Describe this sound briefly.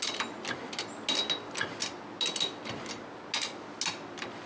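Hand ratchet wrench clicking in short bursts of clicks as the lug nuts are run down on a truck's front wheel.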